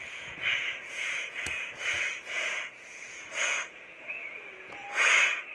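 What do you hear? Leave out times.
A child huffing and snorting breath through the nose with a hand clamped over his mouth: a string of short, irregular puffs of air.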